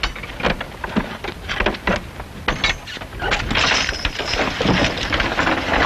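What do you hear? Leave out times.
Horse-drawn buggy being boarded and pulling away: a few knocks and clatters.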